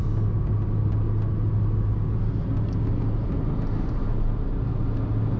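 Steady cabin noise of a car driving at highway speed: tyre and road rumble with a constant low hum.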